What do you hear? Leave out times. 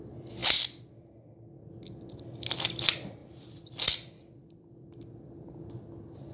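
Scattered clicks and short rustling bursts of things being handled close to the microphone, over a faint steady hum.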